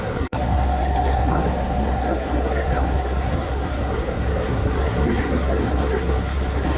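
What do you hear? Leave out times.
Steady low drone of a coach bus's engine and tyres at highway speed, heard from inside the cabin.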